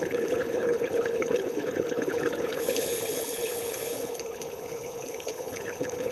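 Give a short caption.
Scuba diving underwater, with a diver's regulator breathing.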